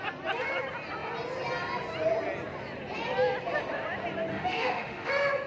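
Young children's voices speaking their lines into stage microphones, several voices overlapping, amplified through a PA.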